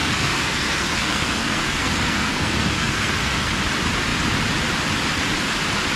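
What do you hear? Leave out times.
Small waterfall pouring into a rock pool: a steady, even rushing hiss.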